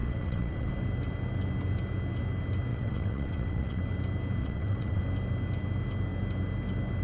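Steady low hum of a car idling, heard inside the closed cabin, with faint steady high-pitched tones above it.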